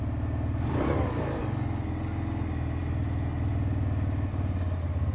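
X-PRO 125cc motorcycle engine idling steadily on a cold engine, just started and warming up, with a brief swell about a second in.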